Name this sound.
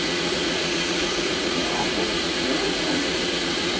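medical equipment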